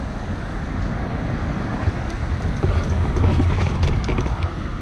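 Road traffic on the car lanes alongside: a steady rumble of passing cars, swelling a little about three seconds in.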